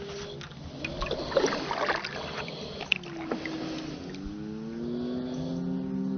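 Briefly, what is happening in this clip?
Cattle mooing: several drawn-out moos.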